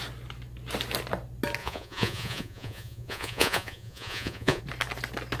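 Wrapped gift packages crinkling and rustling as they are rummaged through by hand, in irregular crackles throughout, over a low steady hum.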